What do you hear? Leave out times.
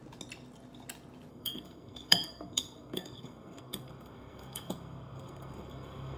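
Stainless steel chopsticks clinking and scraping against a ceramic bowl: scattered sharp clinks at irregular intervals.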